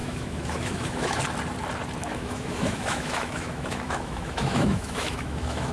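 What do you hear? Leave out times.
Boat moving on the water: rushing, lapping water and wind buffeting the microphone, over a steady low hum.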